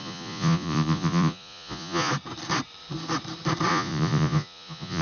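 Small handheld rotary tool running with a drill bit, its motor humming as the bit grinds into a mounting post on a diecast model car's metal body. It stops and starts a few times, with scratchy grinding while the bit bites.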